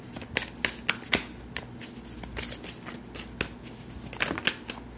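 A tarot deck being shuffled by hand: quick papery card snaps and clicks in irregular bunches with short pauses.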